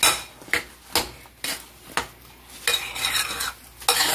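A spoon clinking against a glass mixing bowl, about five sharp taps in the first couple of seconds, then softer scraping as it folds thick, partly frozen whipped topping into sweetened condensed milk.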